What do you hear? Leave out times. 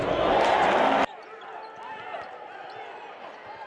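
Game sound from a college basketball arena: crowd noise and voices with a basketball bouncing on the hardwood court, in short stretches that swell and cut off abruptly from one clip to the next.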